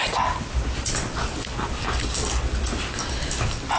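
Two dachshund puppies wrestling and tugging at a toy, making light scuffling sounds with scattered small clicks and rustles.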